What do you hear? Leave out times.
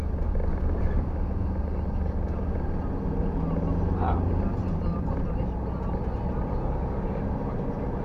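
Steady low engine and tyre rumble of a vehicle driving on the open road, heard from inside the cab.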